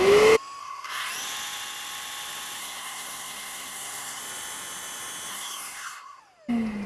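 DeWalt miter saw motor spinning up with a rising whine, then running steadily at full speed as the blade cuts through flexible crown moulding, and winding down with a falling pitch near the end.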